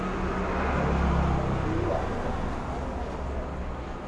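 Low rumble of road traffic, swelling as a vehicle goes by and easing off toward the end.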